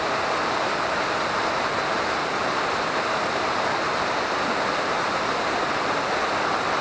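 Waterfall rushing steadily into its plunge pool, an even hiss with no breaks.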